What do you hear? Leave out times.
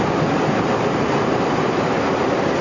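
Class 37 diesel locomotive with its English Electric V12 engine arriving with a passenger train.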